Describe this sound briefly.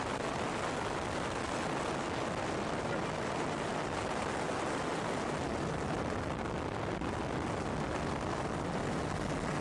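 Light high-wing airplane's engine and propeller droning, heard inside the cabin.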